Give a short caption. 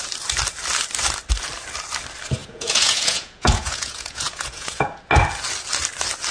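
Diced lardons frying in a pan with a steady sizzle, a low steady hum and a few sharp taps.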